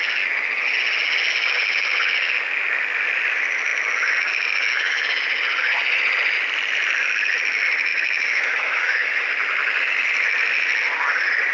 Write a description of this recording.
I went to watch/listen bats over local swamp, but there was another grand chorus - frogs.